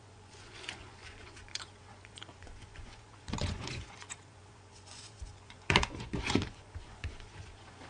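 Tabletop handling: small clicks and rustles of ribbons and metal tools being moved, with two louder clusters of knocks as the hot glue gun is picked up and stood back on the table.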